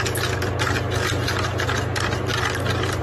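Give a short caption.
A thin stirring stick clicking and tapping rapidly and irregularly against the sides of a plastic cup of water as granulated sugar is stirred in to dissolve.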